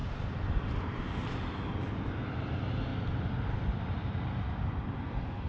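Steady wind noise on the camera microphone: a low, gusty rumble with an even hiss above it.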